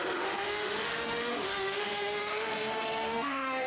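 Race car engines running at high revs, the pitch sagging and rising and then stepping up about three seconds in.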